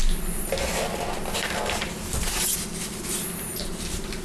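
Soft packaging handling as a foam sheet is lifted out of a cardboard motherboard box. There is a knock right at the start, then faint scattered rustles and a few light crinkles.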